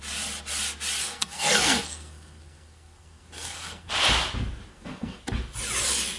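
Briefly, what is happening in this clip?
Painter's tape being pulled off the roll and pressed down along the edge of a wooden drawer.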